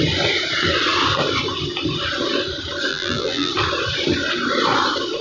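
A wooden spoon stirring thick cooked split green moong dal in a karahi: a steady churning with many small irregular clicks.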